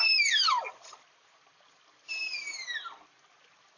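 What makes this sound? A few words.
tapir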